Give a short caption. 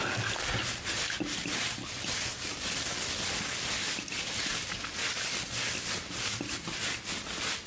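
Thin plastic bag being crumpled and twisted in the hand, crinkling.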